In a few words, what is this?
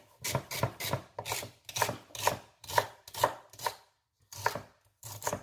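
knife chopping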